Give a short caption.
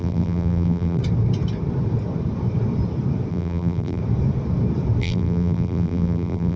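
Cabin noise inside an Airbus A330-300 descending to land: a steady low rumble of its Rolls-Royce Trent 700 engines and the airflow.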